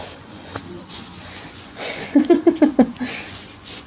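A person laughing in a quick run of about five short bursts, starting about two and a half seconds in, after faint rustling of a hand being pawed and bitten by a cat.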